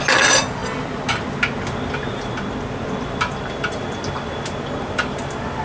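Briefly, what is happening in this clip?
Battered stuffed chillies frying in hot oil in a steel kadai: light sizzling and popping over a steady low hum.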